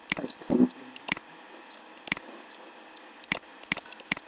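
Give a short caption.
Computer mouse button clicks, about nine sharp single clicks at irregular intervals.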